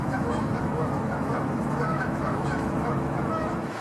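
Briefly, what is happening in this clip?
Canada geese honking over and over in short calls, over a low steady background rumble.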